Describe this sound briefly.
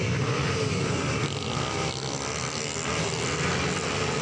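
Racing motorcycle engines running at high revs, their pitch rising and falling over and over as the bikes come round the circuit.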